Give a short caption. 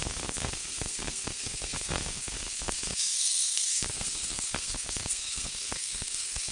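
Electric angle grinders with sanding discs sanding a wooden board.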